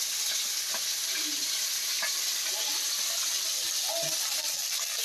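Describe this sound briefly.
Small fish frying in hot oil in an aluminium karahi.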